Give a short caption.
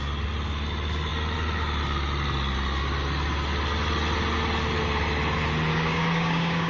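Kubota M6040SU tractor's four-cylinder diesel engine running steadily under load as it drives a rotary tiller through flooded paddy mud.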